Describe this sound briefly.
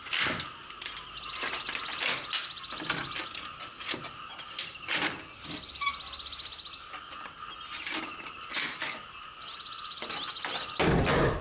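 Irregular knocks and clatters of hand work, some single and some in quick runs.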